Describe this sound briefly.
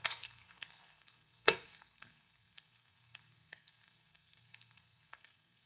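Wooden spatula stirring and scraping fried rice in a hot pan while it fries.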